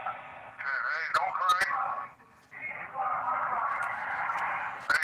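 Telephone audio from a jail call: indistinct voices and a steady background din heard through a narrow, phone-like line. A few sharp clicks come about one and a half seconds in and again near the end.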